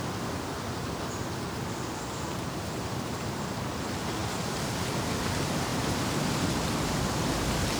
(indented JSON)
{
  "title": "Immerath, Erkelenz, Germany - Leaves blowing beside Immerath church",
  "date": "2012-11-01 13:47:00",
  "description": "Immerath is a condemned village. In around 5 years the massive Garzweiler mine will swallow this land and the motorway nearby. People are already negotiating compensation with the company concerned (RWE AG) and moving out. 4 centuries of its history will disappear utterly to exist only in memory.",
  "latitude": "51.05",
  "longitude": "6.44",
  "altitude": "96",
  "timezone": "Europe/Berlin"
}